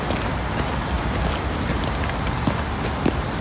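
Footsteps on a dirt forest trail: irregular soft steps over a steady outdoor background hiss, with a sharper tap just before the end.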